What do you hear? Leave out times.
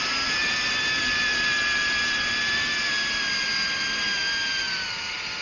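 Pavo30 FPV cinewhoop's 3800 KV brushless motors and propellers whining in flight, heard close up from the onboard camera. Several tones rise and fall together with the throttle.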